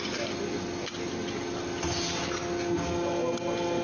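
Metal cutting press running with a steady hum, with sharp metallic clicks about a second in and again after three and a half seconds, over a background of voices.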